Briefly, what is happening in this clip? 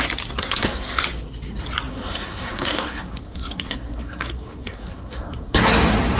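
A person chewing and biting into a flaky pastry sausage roll.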